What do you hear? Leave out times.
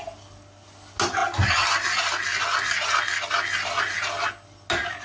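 A ladle stirring potato soup in a stainless steel pot, swishing and scraping against the pot.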